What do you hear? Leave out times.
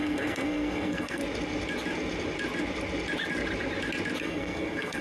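Artillery Genius Pro FDM 3D printer printing at high speed with high acceleration.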